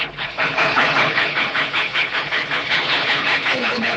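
Steam train running, a rapid, even beat of chuffs and clatter over a steady hiss.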